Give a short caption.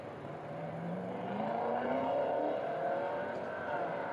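A vehicle accelerating over a steady background hum.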